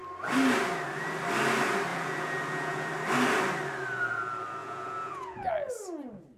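The 90mm electric ducted fan of an E-Flite Viper jet in a static power test: a whine that rises quickly, holds a steady high pitch with two brief louder surges of throttle, then spools down to a stop near the end.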